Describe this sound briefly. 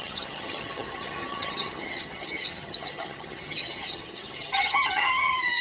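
Many small caged birds chirping and twittering in a dense, continuous chorus.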